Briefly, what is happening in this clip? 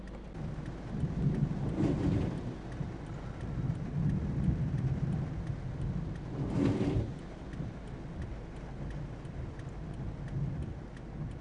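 Heavy rain and the rush of spray from a flatbed truck and cars driving through a flooded street.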